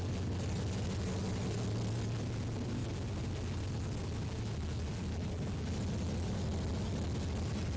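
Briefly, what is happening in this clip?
Red Chevrolet Silverado pickup's engine idling loudly inside a closed garage.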